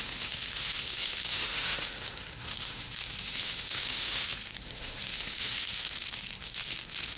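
Plastic bubble wrap being handled, crinkling and crackling in several swells that rise and fall.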